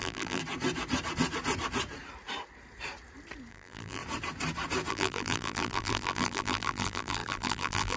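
Hand saw cutting into a wooden pole with quick, even back-and-forth strokes, sawing about halfway through to make a notch. The sawing eases off briefly about two and a half seconds in, then picks up again.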